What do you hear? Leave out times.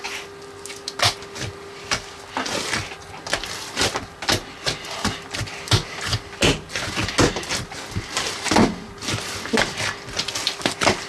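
Homemade foam-ball slime being squeezed and worked by hand.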